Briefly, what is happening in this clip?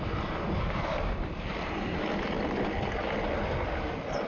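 Mountain bike riding over a dirt trail: tyres crunching and rolling on dust and loose gravel, with wind buffeting the camera microphone. Occasional sharp knocks and rattles from bumps.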